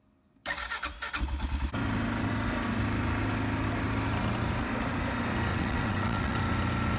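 ATV engine being started, stuttering for about a second and a half before it catches, then running steadily as the quad rides along a trail. The engine sound cuts off abruptly shortly before the end.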